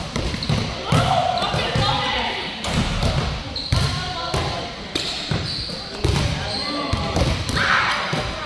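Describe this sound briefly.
Basketballs bouncing repeatedly on a gym floor as players dribble and shoot, the thuds echoing in a large gymnasium, with children's voices now and then.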